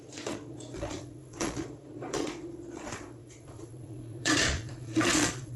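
Footsteps going up stairs at a steady pace, about one step every two-thirds of a second, with two louder knocks near the end as a metal step stool is carried along.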